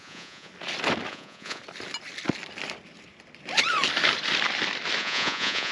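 Rustling and crackling handling noise with a knock or two, growing louder and denser from about three and a half seconds in.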